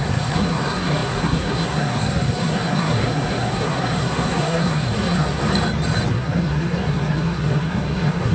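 Metal lathe running under power, a large pipe spinning in its three-jaw chuck while the cutting tool takes a cut on the pipe end to bevel it. The sound is a steady mechanical drone with a dense low hum.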